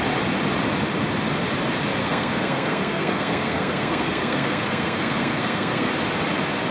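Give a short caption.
Ocean surf: waves breaking and whitewater washing toward the beach, a steady even hiss of water with no distinct single crashes.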